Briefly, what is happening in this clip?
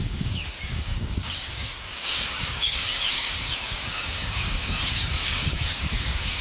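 A large flock of rose-ringed parakeets calling all at once: a constant din of shrill, overlapping squawks, with a low rumble underneath.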